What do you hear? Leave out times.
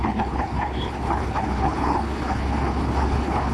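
Heavy diesel engine of earthmoving equipment running steadily, with a dense, rapid clatter.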